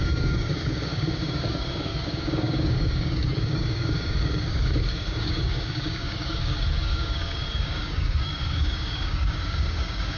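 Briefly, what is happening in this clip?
Cordless drill spinning a rotary brush rod inside a dryer vent duct, the rod rattling and scraping in the duct. The motor's high whine holds steady, dipping briefly several times.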